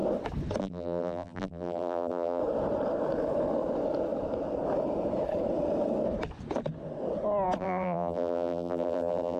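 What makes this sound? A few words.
skateboard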